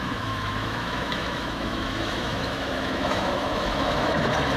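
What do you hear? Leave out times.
Land Rover engine running under load and revving as the vehicle drives through a muddy pond, with water splashing.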